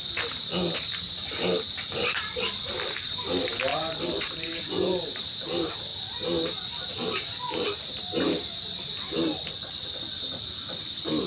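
Insects chirring in a steady high drone, with faint irregular sounds lower down and one sharp knock about two seconds in.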